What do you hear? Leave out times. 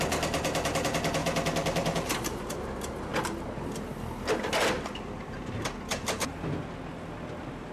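Construction-site machinery and trucks: diesel engines of the trucks and a backhoe loader running.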